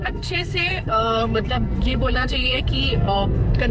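A woman talking inside a moving car, over the steady low rumble of the car's cabin.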